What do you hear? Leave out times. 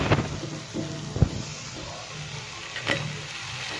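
Balushahi dough rounds sizzling gently in ghee in a steel kadhai, frying slowly over a low flame, with a few sharp clinks of a steel spoon against the pan.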